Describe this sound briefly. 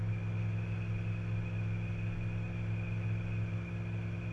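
Tow vehicle driving at a steady speed: a continuous engine and road drone with a strong low hum and a thin high whine above it.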